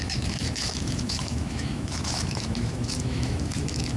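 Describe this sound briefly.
Foil-and-paper wrapper of a small chocolate being peeled off by hand: faint, scattered crinkling and tearing.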